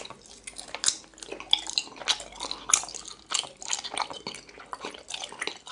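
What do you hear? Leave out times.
Close-miked chewing and biting of chewy gummy jelly candy, a steady stream of wet mouth clicks and smacks.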